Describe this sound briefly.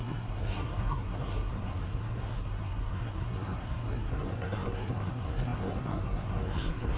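A boat's engine running with a steady low drone, heard on board, with faint voices over it.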